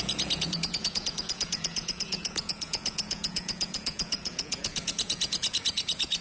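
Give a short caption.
Blue-masked lovebird singing: a few scattered chirps.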